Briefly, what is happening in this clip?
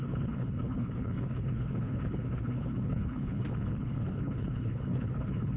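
A car engine idling steadily, heard from the parked vehicle the camera is mounted in.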